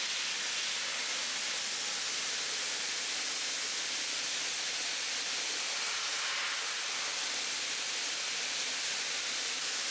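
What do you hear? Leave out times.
Dry ice blaster nozzle spraying: a loud, steady hiss of compressed air and dry ice pellets blasting chewing gum off a subway car's metal floor plate.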